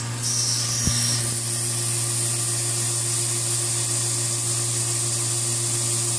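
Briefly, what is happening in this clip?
Tormach PCNC 1100 CNC mill engraving copper: a steady machine hum under a loud, even spray hiss from the nozzle aimed at the cutter.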